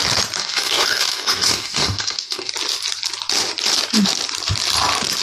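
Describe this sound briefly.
Hard plastic toy pieces being handled and clattered on a tabletop: a busy run of clicks, knocks and rustling.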